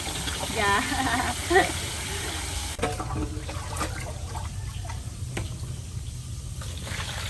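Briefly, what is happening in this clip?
Water scooped with a plastic dipper from a large clay water jar and poured into a plastic basin of leafy greens, with splashing and trickling. Before that, a sharp click and a short spoken phrase.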